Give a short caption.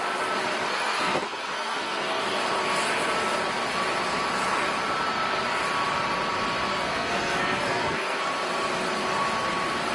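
Twin-engine jet airliners on final approach: a steady engine roar with high whining tones.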